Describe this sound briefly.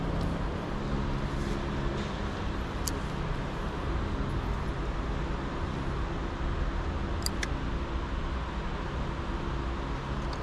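Steady low engine rumble, like motor traffic or a passing motor vessel, with a couple of short faint clicks.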